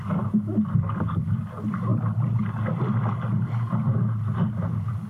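A small sailing dinghy underway in choppy water: wind buffeting the microphone in a steady low rumble, with water rushing and splashing against the hull. The sound cuts off suddenly near the end.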